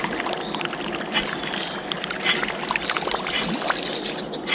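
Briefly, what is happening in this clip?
Spinning fishing reel cranked to bring in a lure, with scattered clicks and light water sounds; a few short chirps and a quick run of ticks sound in the background.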